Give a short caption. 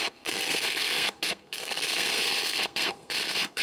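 Stick-welding arc from a 2.6 mm electrode on 36 volts of series-wired 12 V car batteries. A few light scratches as the rod is struck.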